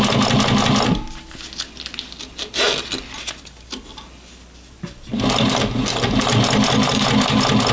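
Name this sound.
sewing machine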